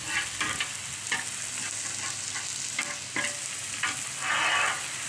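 Burgers, hot dogs and bacon sizzling steadily on a Blackstone flat-top steel griddle, with short clicks and taps of a metal spatula on the cooking surface and one longer scrape just before four and a half seconds in.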